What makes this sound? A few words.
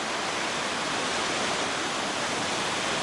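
surf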